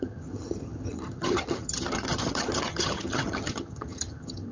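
Takeout packaging being handled, giving a burst of sharp crinkling and crackling that starts about one and a half seconds in and lasts about two seconds.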